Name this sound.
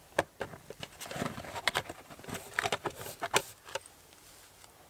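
drill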